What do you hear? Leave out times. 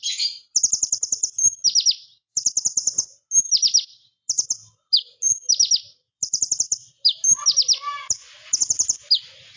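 Male kolibri ninja (purple-throated sunbird) singing: rapid, sharp, very high-pitched trilled bursts repeated in quick succession, the 'tembakan' (shot) notes prized in a strong-singing bird.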